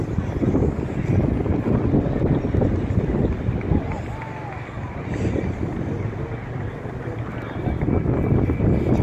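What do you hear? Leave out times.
Gusty wind buffeting the microphone over faint, indistinct voices in the distance.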